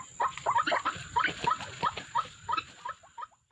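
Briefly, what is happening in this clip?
White-breasted waterhen calling.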